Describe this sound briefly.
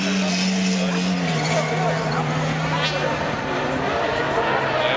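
Autocross race car engines on a dirt track, revving up and down repeatedly as the cars accelerate and lift through the corners.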